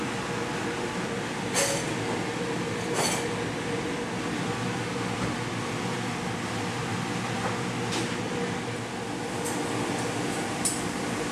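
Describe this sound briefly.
Steady mechanical hum and rumble of commercial kitchen ventilation, with a few short clicks and clatters; its tone shifts a couple of times.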